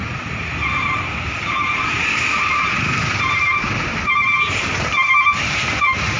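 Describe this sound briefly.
Highway traffic.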